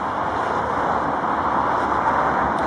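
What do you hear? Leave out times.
Boeing 737-800's twin CFM56-7B turbofan engines at takeoff thrust as the jet accelerates down the runway.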